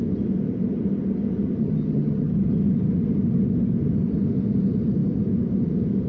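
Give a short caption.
Steady low rumble of outdoor ambient noise on a nest-camera microphone, with no distinct calls or events standing out.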